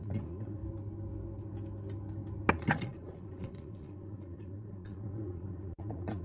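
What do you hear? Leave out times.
Small metal tap fittings clinking and knocking as a basin mixer tap is fitted from underneath: the braided steel flexible hoses and threaded fixing stud are handled against the tap body.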